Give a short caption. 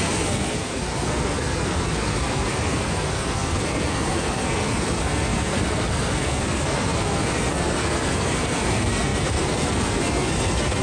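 Large waterfall pouring: a steady, even rush of water.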